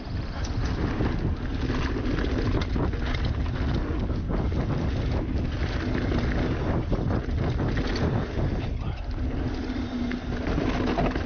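Riding noise from a mountain bike rolling down a dirt flow trail: wind rushing over the microphone, tyres on dirt, and frequent rattles and knocks from the bike.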